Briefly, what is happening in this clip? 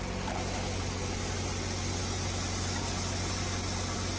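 John Deere combine harvesting soybeans, heard from inside the cab: a steady engine and machinery hum.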